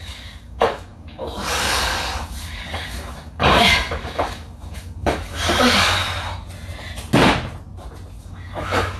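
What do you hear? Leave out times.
Dumbbell workout sounds.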